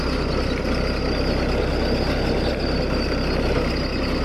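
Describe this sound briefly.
Bengal gram (chickpea) reaper-harvester running steadily, its engine giving a loud, even mechanical drone.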